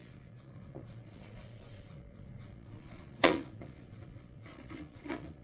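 Hands handling the indoor blower fan motor of a ceiling air conditioner, with one sharp knock about three and a half seconds in and a few lighter knocks near the end, over a steady low hum.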